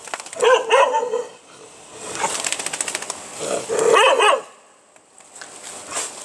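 A dog barking several times in short bursts, the last and longest about three and a half seconds in.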